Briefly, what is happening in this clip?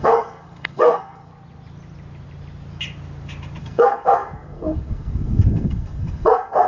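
A dog barking at a squirrel up a tree, in short runs of two or three loud barks with pauses between them.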